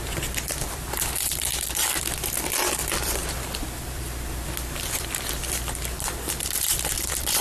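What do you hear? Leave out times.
Foil packs of Panini Contenders football cards being torn open and crinkled by hand, with several sharper, louder crinkles among steady rustling.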